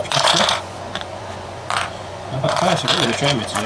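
A small handful of dice thrown for a reroll onto a tabletop wargaming board, rattling and clattering briefly about a third of a second in. A fainter click of dice follows near the two-second mark.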